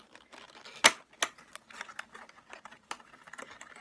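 Cosmetics packaging being handled and opened: irregular light clicks and taps, with a sharper click about a second in and another shortly after.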